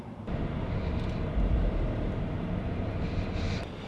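A vehicle running, a steady low rumble that starts about half a second in, swells in the middle and drops away near the end.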